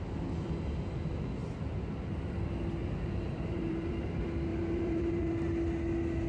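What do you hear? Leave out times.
VR double-deck intercity train moving past the platform: a continuous rumble from the coaches on the track.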